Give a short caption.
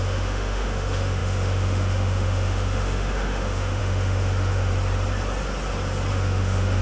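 A motor launch's engine drones steadily, heard from inside the passenger cabin.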